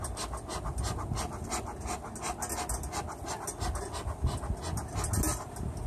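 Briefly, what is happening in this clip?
Bee smoker's bellows being squeezed over and over, giving a run of short, quick puffs of air.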